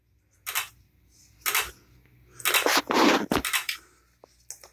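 Several short rustling noises, the longest and loudest about three seconds in, then a few faint clicks near the end.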